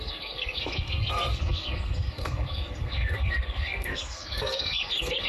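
Small songbirds chirping in quick runs of high notes, with a low rumbling noise underneath and a few sharp clicks.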